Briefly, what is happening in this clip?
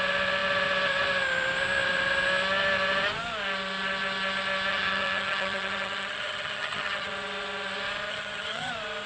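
Electric motors and propellers of an FPV quadcopter drone whining steadily as it flies, picked up close by the drone's own camera.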